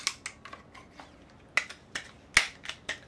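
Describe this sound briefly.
Irregular sharp clicks and taps, several in quick clusters, from handling and loading a pellet pistol.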